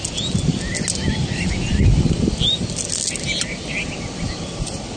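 Small birds chirping now and then over low rustling from a fishing net being handled on grass, with a dull knock about two seconds in.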